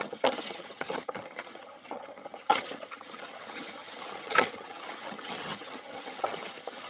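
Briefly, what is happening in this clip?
Leaves and stems rustling and snapping as forest plants are handled and cut.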